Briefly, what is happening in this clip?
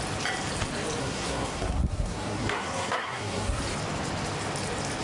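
Floured red snapper pieces frying in hot oil in a frying pan, a steady sizzling hiss.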